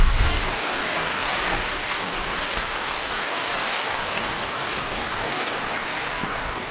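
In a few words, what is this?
stream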